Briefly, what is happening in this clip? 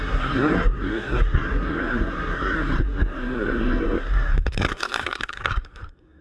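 Motocross bike engine revving up and down along the track.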